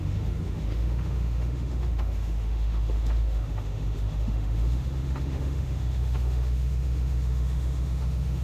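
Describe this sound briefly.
Off-road 4x4 engine running at low crawling speed over rocks: a deep, steady low sound with occasional short knocks.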